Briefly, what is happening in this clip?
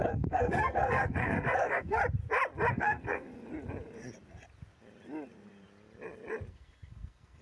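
A pack of street dogs barking at one another in a standoff: rapid, overlapping barks in long loud bouts.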